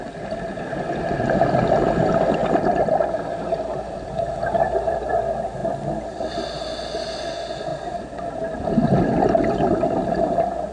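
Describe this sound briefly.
Scuba diver breathing through a regulator underwater.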